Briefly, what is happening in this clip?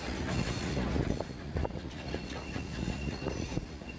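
Passenger car rolling over old, rough jointed track: a steady rumble of wheels on rails.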